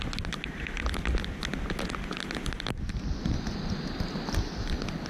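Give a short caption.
Heavy rain: many sharp, irregular ticks of drops striking close by over a steady hiss of rain.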